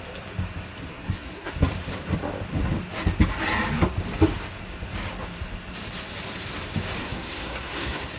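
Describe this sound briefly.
A large cardboard shipping box being handled and cut open with a knife: scattered knocks and taps on the cardboard.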